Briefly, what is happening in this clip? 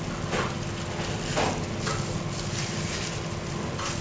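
Steady background hum and hiss, with a few soft knocks as pudding slices are moved about on a ceramic plate by a plastic-gloved hand.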